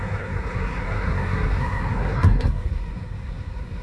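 Road and engine noise heard inside a moving car's cabin, a steady low rumble. A faint steady whine stops with a thump about two and a half seconds in.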